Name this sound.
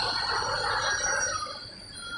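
truck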